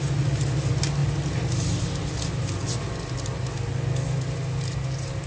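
Sheet of paper rustling and crinkling in short, faint bursts as it is folded into a paper plane, over a steady low hum.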